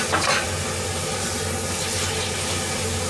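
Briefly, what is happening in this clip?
Pork slices and asparagus sizzling in a frying pan under a glass lid, a steady frying hiss broken by occasional sharp pops and crackles. A steady low hum runs underneath.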